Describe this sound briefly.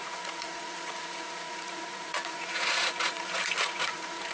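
Brother household sewing machine stitching through thick nylon strap webbing in several short runs, with sharp clicks between the runs.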